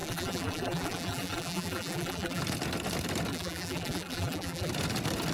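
Wind-driven heavy rain from a severe thunderstorm lashing a car, heard from inside the cabin: a loud, dense hiss with fast, fine pattering.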